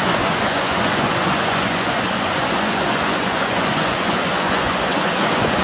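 Fast-flowing river water rushing steadily around a bamboo fish fence.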